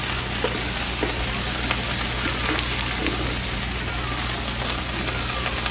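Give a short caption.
Chopped cabbage sizzling in bacon grease in a hot skillet: a steady sizzle with small pops as the cabbage is pressed into the pan.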